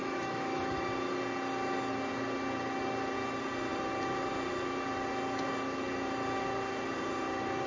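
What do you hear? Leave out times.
Amada RG50 hydraulic press brake standing powered up, its pump motor running with a steady hum of several constant tones that do not change.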